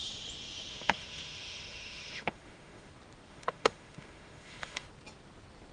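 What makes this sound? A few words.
pouring water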